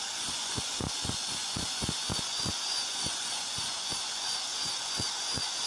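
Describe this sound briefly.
Angle grinder with an abrasive disc grinding the curved edge of a steel cleaver blade made from a leaf spring. Its high motor whine is steady and wavers slightly in pitch as the disc bears on the steel, with scattered light ticks.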